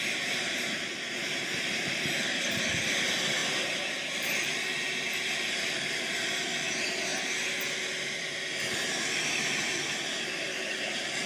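Handheld hairdryer running steadily, blowing air with an even rush of noise.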